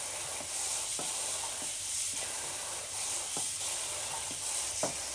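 Cold tap water running in a steady stream onto cooked tapioca pearls in a stainless-steel colander while a plastic spoon stirs them, with a few light knocks of the spoon against the colander.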